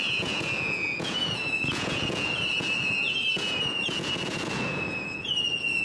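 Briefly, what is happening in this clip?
Fireworks going off at close range: many overlapping high whistles, each sliding slightly down in pitch, over scattered bangs and crackle.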